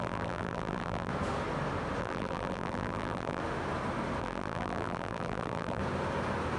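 Steady background hum and rumble, even throughout, with a faint low drone running under it.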